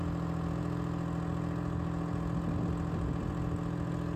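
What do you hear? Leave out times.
Engine of a 1979 Ford F600 Mobile Drill rig idling steadily.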